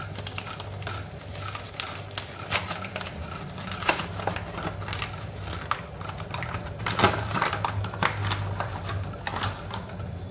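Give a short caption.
Kitchen handling noises: a paper bag of maize meal rustling and crinkling as it is handled and folded shut, with scattered small clicks and knocks of a pot lid and utensils.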